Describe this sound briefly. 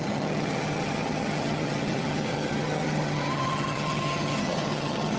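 Light aircraft's piston engine and propeller running steadily at high power through takeoff and climb-out, heard from inside the cabin.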